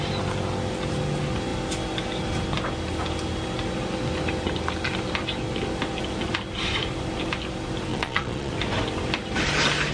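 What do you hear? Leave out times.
Close-up eating sounds: noodles being sucked in and chewed, with a roast chicken being pulled apart by hand, many small wet clicks and smacks.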